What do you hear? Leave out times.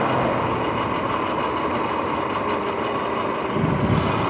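Sur-Ron X electric dirt bike riding along, its motor and drivetrain whining in several tones that rise and fall with speed over wind and tyre noise; the whine includes the bike's noisy bearings.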